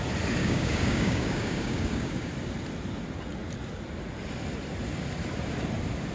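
Ocean surf breaking on a beach, with wind buffeting the microphone. A wave swells loudest about a second in, and the sound cuts off suddenly near the end.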